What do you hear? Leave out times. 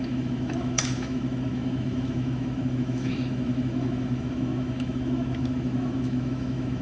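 A steady low electrical hum of room tone.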